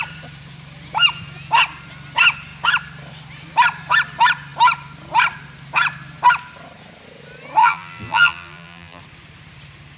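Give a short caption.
Chihuahua yapping: about twenty short, high-pitched yaps in quick, irregular runs.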